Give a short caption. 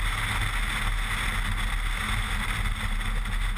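Cessna 170B's six-cylinder engine and propeller running steadily, mixed with rushing airflow over an outside-mounted camera, through a low approach and landing on a grass strip.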